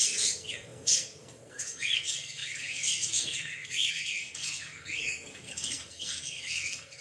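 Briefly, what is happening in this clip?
Nestling parrot chicks chirping and begging.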